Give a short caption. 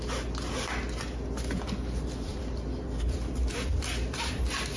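Gloved hands handling and rubbing Schroth racing harness webbing, giving scattered rustles and soft knocks.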